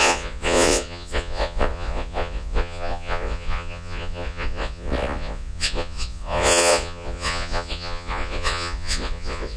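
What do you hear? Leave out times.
Mouth sounds of eating wide, flat stir-fried noodles: steady wet chewing and smacking, with a few louder slurps of noodles, about four in all.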